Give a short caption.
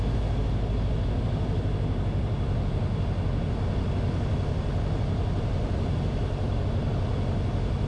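Light single-engine airplane's piston engine and propeller droning loudly and steadily, heard inside the cockpit on a landing approach.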